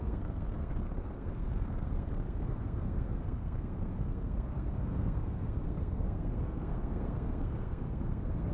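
Steady rush of wind on the microphone and road noise from a Honda CBR500R riding at cruising speed, with the motorcycle's engine buried in a low rumble underneath.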